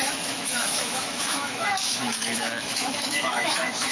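Indistinct chatter of several people talking, with a few light clicks mixed in.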